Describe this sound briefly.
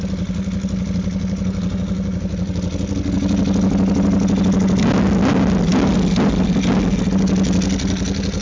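Ducati Panigale V4 engine running through an Akrapovic full exhaust system with baffled end cans.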